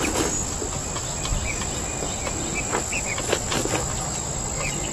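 Insects singing in one faint, steady high-pitched drone, with a few short faint chirps and scattered light clicks over it.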